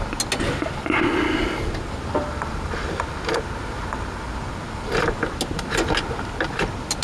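Sharp clicks of dashboard switches in a truck cab, with a short electric whir about a second in and a cluster of further clicks in the second half; the engine is not running.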